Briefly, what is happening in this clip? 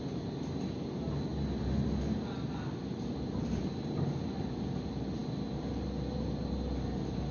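Hong Kong Light Rail Phase I car running between stops, heard from inside the passenger cabin.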